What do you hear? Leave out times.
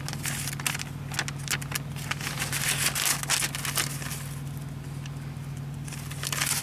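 Steady low drone inside a car.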